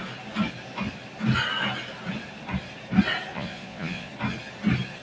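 Soft, steady footfalls of a jogger landing lightly on a Lifepro Swift folding treadmill's belt, a little over two steps a second, with breathing heard as brief hisses.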